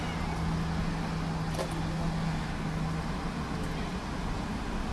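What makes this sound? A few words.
traffic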